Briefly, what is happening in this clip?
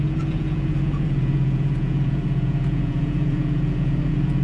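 Tractor's diesel engine running steadily.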